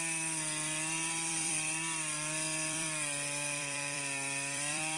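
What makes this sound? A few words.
chainsaw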